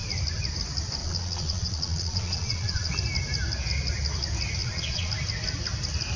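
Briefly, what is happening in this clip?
Forest ambience: a steady, finely pulsing high insect drone with faint bird chirps over a low rumble, and a few sharp clicks.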